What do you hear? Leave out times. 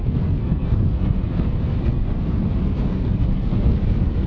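Heavy wind rushing over the microphone of a TVS Apache RR 310 motorcycle riding at road speed, with the bike's single-cylinder engine running beneath it as the rider opens the throttle.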